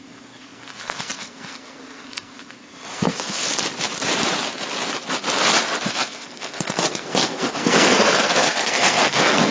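Camera handling noise: rustling, rubbing and crackling on the microphone as the camera is moved and set in place, with a few sharp knocks. It starts with scattered clicks and becomes dense about three seconds in, with a last short burst near the end.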